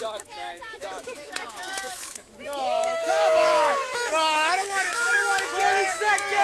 New Years, yelling, noisemakers, count down, distorted CEDARWOOD Lake Muskoka, 000101
New Years Eve countdown, outside, cold, small crowd (1999/2000). MiniDisc recorder with Sony ECM-DS70P.